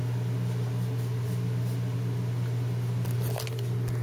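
Steady low electric hum of commercial kitchen machinery, with a few light clicks of handling about three and a half seconds in.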